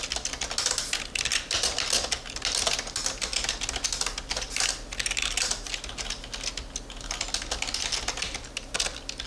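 Typing on a computer keyboard: quick runs of keystrokes with brief pauses, over a steady low hum.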